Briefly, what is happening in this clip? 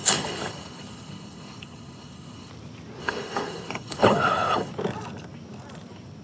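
Mostly quiet boat sounds. A bass boat's electric trolling motor runs in three short spells under a faint steady hum.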